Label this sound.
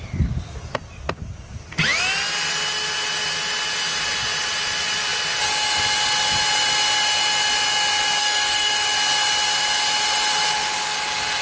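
hammer drill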